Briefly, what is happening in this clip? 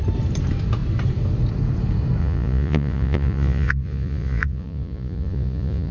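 Steady low rumble of airliner cabin noise.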